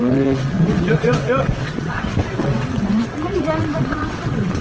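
Indistinct chatter of several hikers' voices in a queue, no clear words.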